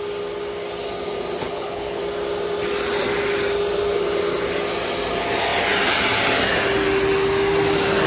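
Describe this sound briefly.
Panasonic MC-V574500 (Power Wave) upright vacuum cleaner running, a steady motor whine under an airflow hiss that swells and eases again and again.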